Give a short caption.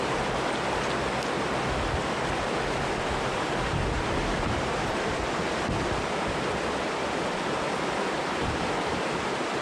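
Steady rushing of a shallow river running over rocks and gravel.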